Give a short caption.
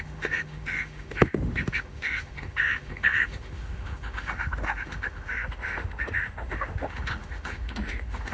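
Ducks quacking in quick runs of short calls.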